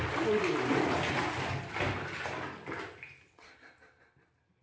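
Shower water spraying onto a wet cat and splashing in a bathtub, dying away after about three seconds.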